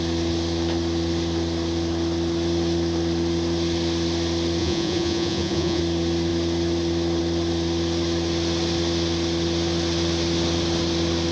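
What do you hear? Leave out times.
Boat engine running at a constant speed, a steady drone that never changes pitch, over a continuous hiss.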